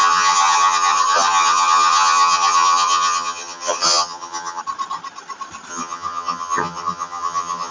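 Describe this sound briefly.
Electric ceiling fan running overhead with a steady buzzing hum, loud enough to intrude on the recording. A steel ladle clinks a few times against a steel bowl and a glass as the drink is poured.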